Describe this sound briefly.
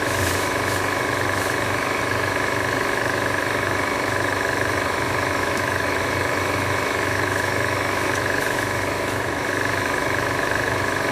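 A motor or engine running steadily.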